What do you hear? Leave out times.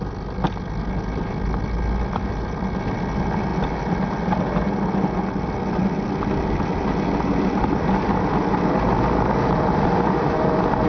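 Ride-on backyard scale train running along its track.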